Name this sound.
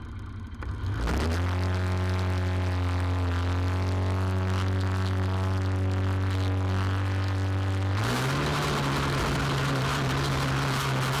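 buggy engine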